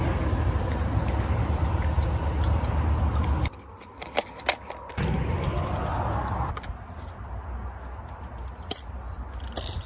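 Small clicks and metal clatter of a Mamiya C33 twin-lens reflex being loaded with 120 roll film, with one sharp louder click near the end, over a steady low rumble that drops out about three and a half seconds in and returns briefly.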